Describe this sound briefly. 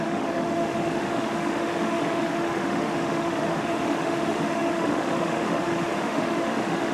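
Steady, loud drone of an engine running at constant speed, with a constant hum, typical of fire apparatus working at a fire.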